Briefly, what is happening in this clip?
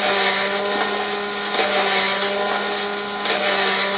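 Small electric motor of a motion-activated owl bird scarer running its wing-flapping mechanism.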